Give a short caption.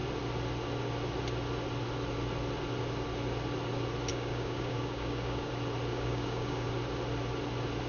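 Steady low hum and hiss of a room with a computer running.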